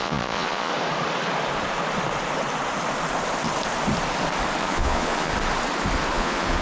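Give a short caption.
Steady rush of running water from a Highland stream, with occasional soft low thumps.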